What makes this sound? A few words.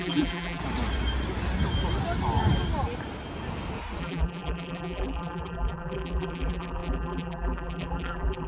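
reversing alarm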